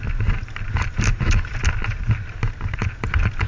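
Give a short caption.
Mountain bike ridden fast down rough, rocky singletrack: tyres running over dirt and stones with frequent sharp knocks and rattles from the bike over the bumps, under a constant rumble of wind on the camera microphone.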